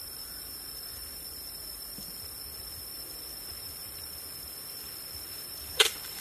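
Packing tape pulled off its roll with one short sharp rip about five and a half seconds in and a fainter one a second later, over a steady high-pitched whine and hiss.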